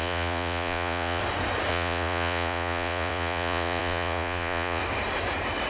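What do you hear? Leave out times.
Freight train of flatcars carrying military vehicles rolling steadily past, a continuous noise of steel wheels on the rails.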